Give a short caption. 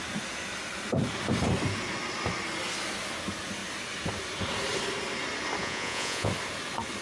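Home-built model beam engine running on air blown in by a vacuum cleaner: a steady motor hiss.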